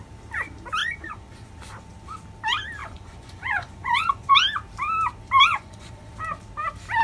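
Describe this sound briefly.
Five-day-old Labrador Retriever puppies squeaking and whimpering while they nurse.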